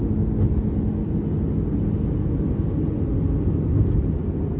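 Steady low rumble of engine and tyre noise inside a car cruising at highway speed.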